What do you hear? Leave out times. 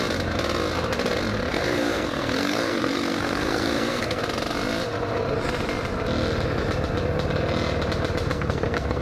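Pit bike's single-cylinder engine running under load, its pitch rising and falling over and over as the throttle opens and closes.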